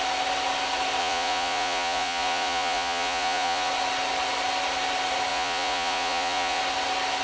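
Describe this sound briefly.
A small electric cooling fan whirring steadily, with a steady mid-pitched whine and a lower hum over an even hiss.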